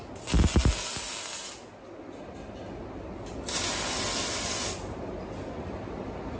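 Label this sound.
welding machine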